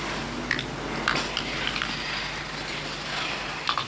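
A few separate, faint metallic clicks over a steady low background hum as a semi-automatic pistol is handled and loaded.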